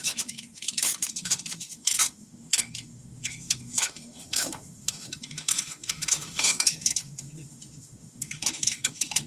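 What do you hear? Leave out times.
Metal spanner and steel fuel-line fittings clinking and tapping against the engine in irregular clusters of sharp clicks, with a low steady hum underneath, during diesel injector replacement work.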